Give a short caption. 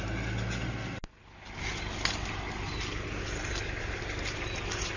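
Truck engine running steadily.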